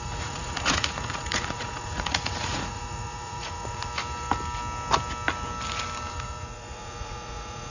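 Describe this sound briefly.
A small knife scraping stripper-softened paint sludge off a car's fender panel, with the blade wiped on newspaper: faint, scattered scrapes and light clicks. The paint is only partly lifted by citrus stripper and is tough to remove. A steady electrical hum runs underneath.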